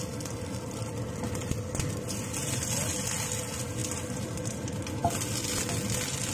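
Raw dumplings sizzling as they shallow-fry in a little oil over low heat. The sizzle steps louder about two and a half seconds in and again near the end as more dumplings are laid into the pan, with one sharp click about two seconds in.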